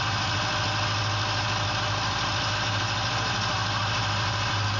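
John Deere loader tractor's diesel engine running steadily, a constant low hum.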